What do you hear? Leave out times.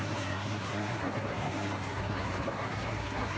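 Heavy machine's engine running steadily: a low, even hum under a loud wash of noise.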